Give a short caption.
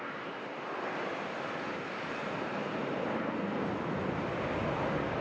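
Jet airliner engines during a landing.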